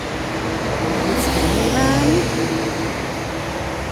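A car passing on the street: road noise swells over the first two seconds and fades again, loudest about halfway through.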